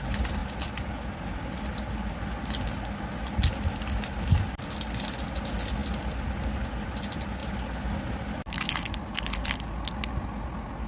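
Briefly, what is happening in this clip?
Plastic candy wrappers crinkling and tearing as individually wrapped toffees are handled and unwrapped.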